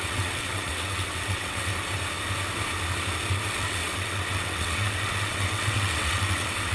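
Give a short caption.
Go-kart engine running continuously as the kart laps the track, heard from an onboard camera, with a steady rushing noise alongside it.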